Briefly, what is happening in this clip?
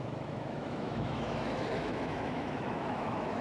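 Motor traffic going by.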